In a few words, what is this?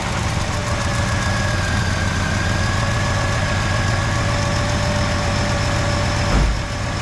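car engine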